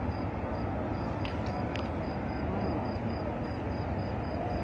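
Steady low outdoor background rumble in a wide open plaza, with a faint high tone pulsing about four times a second.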